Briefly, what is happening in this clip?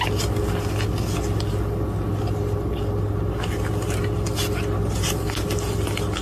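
A Pomeranian mother dog licking and nuzzling her newborn puppies in shredded-paper bedding: soft wet licking and small rustles over a low steady hum, with a few sharp clicks.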